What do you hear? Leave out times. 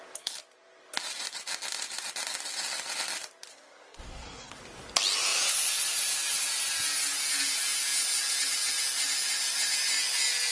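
MIG welding on steel.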